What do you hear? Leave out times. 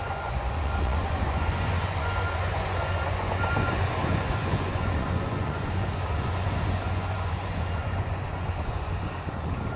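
Shantui crawler bulldozers' diesel engines running under load as they push dirt, a low steady drone.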